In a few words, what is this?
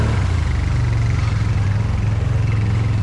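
ATV engine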